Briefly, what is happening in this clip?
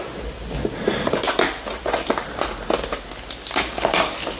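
Trading card packs of 2020 Panini Stars and Stripes baseball being torn open and their wrappers crinkled, with cards and cardboard boxes handled in between. A string of sharp clicks and taps, with several longer stretches of crinkling.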